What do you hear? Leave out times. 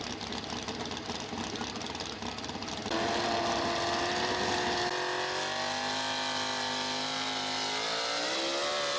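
Pro stock 4x4 pulling truck's engine, in an old Chevrolet pickup, running steadily at low revs.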